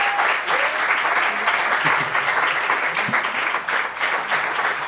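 Audience applause: many people clapping steadily, easing slightly near the end.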